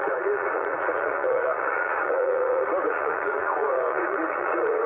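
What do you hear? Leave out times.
Another CB station's voice received in upper sideband through a Yaesu FT-450 transceiver's speaker on channel 27: continuous, thin, band-limited radio speech.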